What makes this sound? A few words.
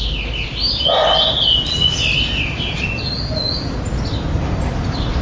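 bird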